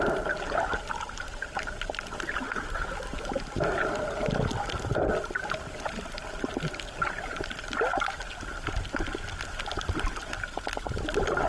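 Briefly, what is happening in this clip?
Underwater sound picked up by a submerged camera on a shallow coral reef.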